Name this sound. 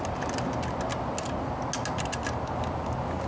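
hand tools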